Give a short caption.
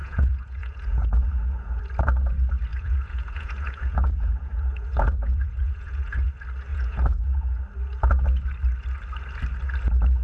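A Fluidesign single scull being rowed.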